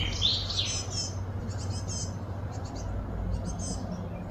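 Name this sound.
bird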